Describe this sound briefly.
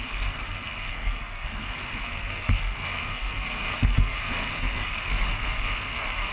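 Downhill mountain bike descending, heard from a helmet camera: the bike rattles and thuds over rough singletrack.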